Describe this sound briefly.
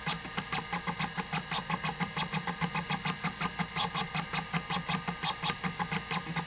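Hitachi DK505-2 stepper-motor hard drive seeking at random under a SpinRite access benchmark: a rapid, even train of buzzy head-stepping clicks over the steady tone of the spinning platters. This is a healthy vintage drive.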